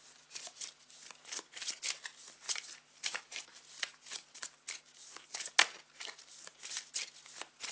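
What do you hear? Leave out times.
A pile of Jack O' Lantern Tarot cards being shuffled by hand.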